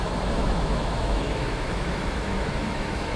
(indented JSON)
{
  "title": "bottrop, quadrat, josef albers museum",
  "date": "2011-02-10 16:03:00",
  "description": "inside the museum dureing the AD Reinhardt exhibition while a guide introduces the art works\nsoundmap d - social ambiences, art spaces and topographic field recordings",
  "latitude": "51.53",
  "longitude": "6.92",
  "altitude": "48",
  "timezone": "Europe/Berlin"
}